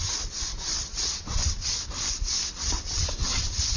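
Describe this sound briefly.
High-pressure water jet from a spray lance hissing against a clinker brick wall as the bricks are washed clean.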